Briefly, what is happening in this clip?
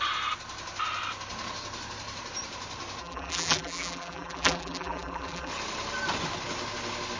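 ACCO side-loader garbage truck running while its automated arm empties wheelie bins.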